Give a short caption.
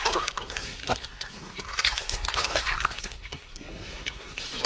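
Hands churning and sloshing through shallow muddy water, feeling in the mud for fish by hand, with many small irregular splashes.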